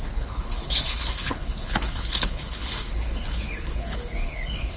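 Paper crackling and rustling in short bursts as a folded card menu is handled and opened, over a steady low rumble. A few faint chirps come near the end.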